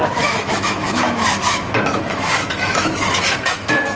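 Metal spatulas scraping across a steel teppanyaki griddle in rapid, repeated strokes.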